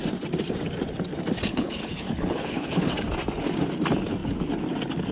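Boots crunching and scuffing on bare lake ice in a steady walking rhythm, with the jacket rustling against a chest-mounted camera.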